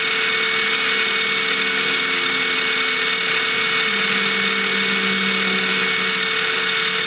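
Benchtop mini mill running steadily with a high whine and hiss, sped up to double speed; a lower hum grows stronger about halfway through.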